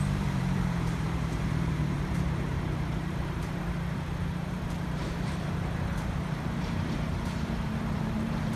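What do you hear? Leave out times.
City street traffic.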